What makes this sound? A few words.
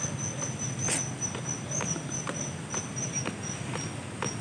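cricket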